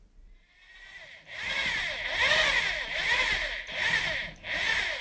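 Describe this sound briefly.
Electric drill with a small bit boring into a clamped wooden part: the motor revs in short repeated bursts.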